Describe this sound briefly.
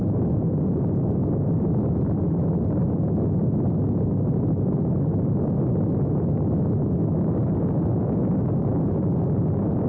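Calidus autogyro in flight: a steady, heavy low rumble of wind buffeting the outside-mounted microphone, mixed with the aircraft's engine and rotor noise.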